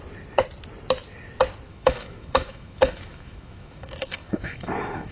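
A knife chopping at a roast chicken on a wooden stick spit: a run of sharp knocks about half a second apart, then a few lighter, irregular ones near the end.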